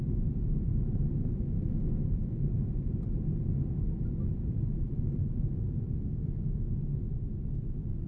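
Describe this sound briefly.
Cabin noise of a Boeing 777-300ER rolling on the ground after landing.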